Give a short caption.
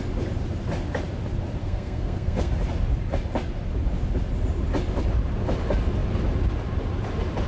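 Passenger train carriages running along the track, heard from an open carriage window: a steady low rumble with the clickety-clack of wheels over rail joints.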